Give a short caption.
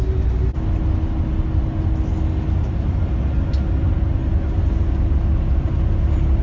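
Airport limousine bus heard from inside the passenger cabin: steady engine and road rumble with a constant engine tone.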